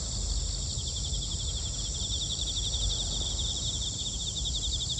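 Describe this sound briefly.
A steady insect chorus: a high, fast, evenly pulsing trill over a higher constant buzz of more insects, with a low rumble underneath.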